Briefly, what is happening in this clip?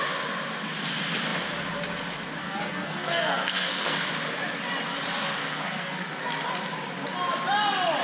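Ice hockey rink during play: scattered clacks of sticks and puck, with shouts from players and spectators echoing in the arena.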